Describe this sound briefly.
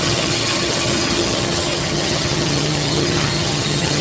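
Jet airliner's engines running with a steady rush of noise and a few faint steady hums over it.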